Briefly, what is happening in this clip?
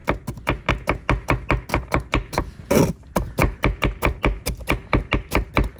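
Knife chopping on a cutting board.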